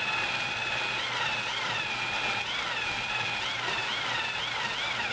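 Electric drill spinning a cylinder hone in a Suzuki GS500 cylinder bore, honing the wall. Its whine wavers up and down in pitch, then falls away as the drill stops at the end.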